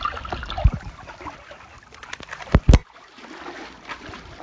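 Swimming-pool water splashing and sloshing as an animal swims, with a few heavy thumps, two of them close together just past the middle.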